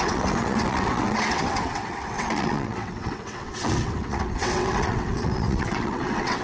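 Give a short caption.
Amrep Octo automated side-loader garbage truck.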